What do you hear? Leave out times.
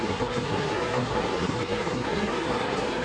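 The car ferry MV Caledonian Isles under way: a steady drone of the ship's machinery with a constant hum, under an even rush of air and passing water.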